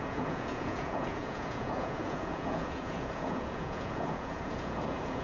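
A diesel limited-express train running at speed, heard from inside the driver's cab: a steady rumble of the engine and wheels on the rails, with a recurring clatter of the wheels over the track.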